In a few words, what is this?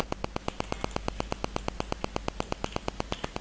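clicking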